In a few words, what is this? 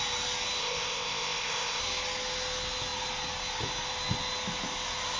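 laminate trimmer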